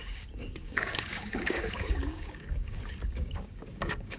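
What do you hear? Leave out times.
A hooked largemouth bass thrashing at the surface beside the kayak.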